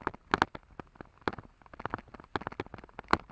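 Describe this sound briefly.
Mountain bike jolting over a rough grassy trail: a dense, irregular run of clicks, knocks and rattles.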